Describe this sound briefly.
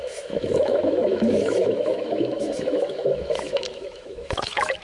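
Scratchy, uneven strokes of a paint marker dragged across paper as letters are written.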